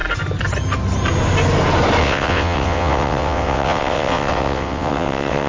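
Traffic noise: a steady rumble of vehicles with brief high squeals about half a second in, cutting off abruptly near the end.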